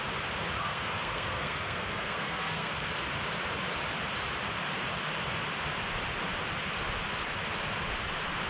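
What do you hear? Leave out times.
Steady, even rushing outdoor noise.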